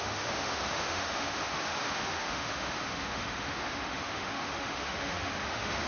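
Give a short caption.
Cascade fountain's water jets rushing and splashing down into the basin: a steady, dense rush of falling water.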